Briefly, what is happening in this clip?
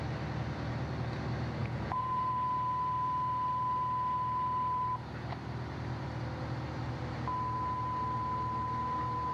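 Fire engine's diesel engine running at a low, steady rumble as the truck pulls up and sits at a hydrant.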